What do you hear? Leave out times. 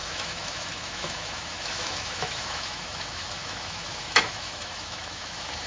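Boneless chicken pieces frying in oil in a nonstick wok, a steady sizzle, with a plastic spatula scraping and knocking softly against the pan as they are stirred.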